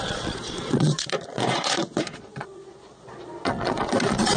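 Irregular clicks, knocks and rattles in two clusters, about a second in and again near the end, with a quieter stretch between: handling noise of hands and the recording device against the ride's plastic body.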